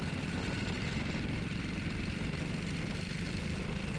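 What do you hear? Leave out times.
Racing kart engine running hard and steadily at near-constant pitch as the kart laps the track, heard up close from on board the kart.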